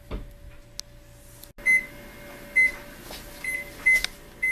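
A Samsung electric range's touch-pad control panel beeps as its keys are pressed: five short, high beeps, each one a key press registering on the panel. A single dull knock comes about half a second in, before the beeps.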